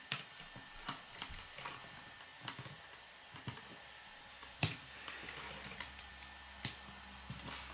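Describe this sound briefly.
K'nex plastic rods and connectors clicking and snapping together as they are assembled, with knocks against a wooden tabletop: irregular sharp clicks.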